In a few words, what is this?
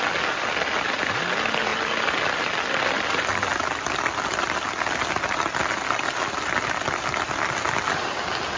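rain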